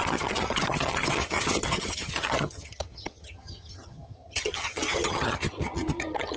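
A plastic bait packet crinkling loudly as it is handled, for about three seconds; then quieter handling noises with scattered sharp clicks from about four and a half seconds in.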